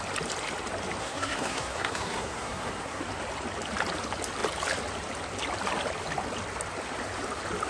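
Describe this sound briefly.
Shallow creek running over stones, with hands splashing and scooping in the water.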